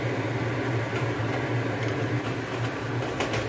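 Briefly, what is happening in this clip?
Aloo paratha frying in ghee on a tawa over a gas burner: a steady hiss over a constant low hum.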